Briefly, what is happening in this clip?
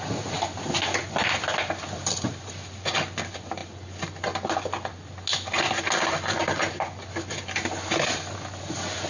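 Irregular light clicks and clatters of small metal parts being handled in an open airsoft gearbox while a dual sector gear is swapped out.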